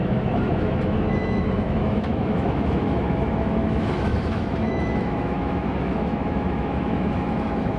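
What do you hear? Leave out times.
Scania K230UB bus's diesel engine and ZF Ecomat automatic gearbox heard from inside the passenger cabin while the bus drives at speed: a steady drone of engine, transmission and road noise with a faint steady whine.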